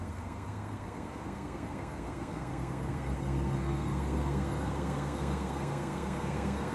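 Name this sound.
train horn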